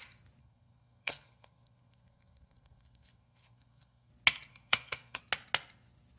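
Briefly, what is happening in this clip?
Pencil writing on paper: short, irregular scratching strokes.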